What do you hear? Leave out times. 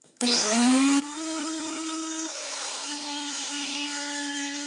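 Irregular knocks and clatter of clamps and boards being handled.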